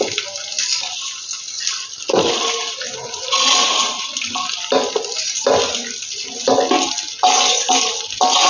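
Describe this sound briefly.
Spice-coated rice poured by hand from a steel bowl into hot oil in an aluminium pressure cooker, sizzling and pattering, with short knocks as the bowl and hand meet the cooker.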